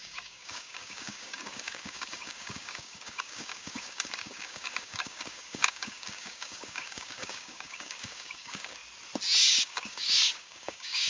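Steady, irregular clip-clop of many footfalls, with three short breathy hissing bursts about nine and a half seconds in.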